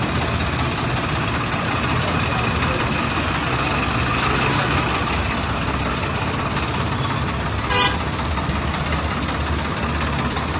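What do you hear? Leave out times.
Swaraj 855 FE tractor's three-cylinder diesel engine running steadily as it drives slowly.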